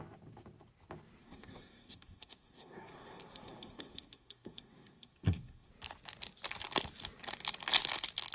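Soft clicks and taps of trading cards being handled, and one thump a little past halfway. From about two-thirds in comes the loud crinkling and tearing of a foil trading-card pack's wrapper being opened.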